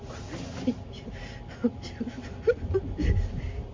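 A woman giving short, pained laughs and whimpers in quick bursts, over the steady low rumble of the Sunrise Izumo sleeper train running.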